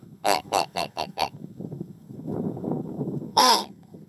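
Latex squeeze dog toys with grunter voices: five quick grunts about a quarter second apart, then after a soft stretch of rustling noise, one longer, louder grunt near the end.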